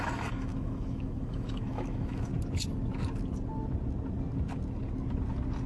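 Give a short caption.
Steady low hum inside a car cabin.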